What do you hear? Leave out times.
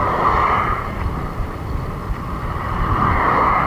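Wind on the microphone and road noise from a road bike riding on asphalt.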